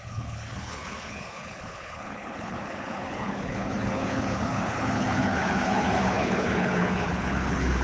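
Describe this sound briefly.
Road traffic passing close by.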